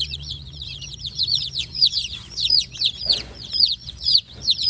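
A brooder full of baby chicks peeping without pause: a dense chorus of short, high calls, each falling in pitch, several every second.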